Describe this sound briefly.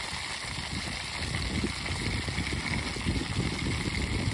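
Wild mountain grapes dropped into hot oil in an aluminium foil pan.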